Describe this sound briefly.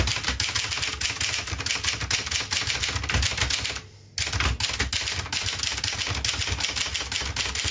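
1958 Adler Special manual typewriter being typed on at a steady pace.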